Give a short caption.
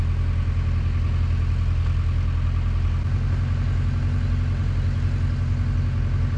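Engine idling steadily with a deep, even low hum.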